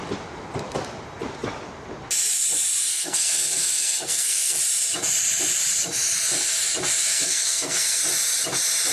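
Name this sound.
steam locomotive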